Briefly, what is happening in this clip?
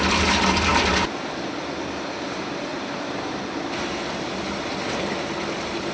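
Steady running noise of oil-pressing and refining machinery.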